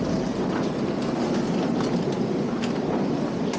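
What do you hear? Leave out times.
Busy railway station concourse ambience.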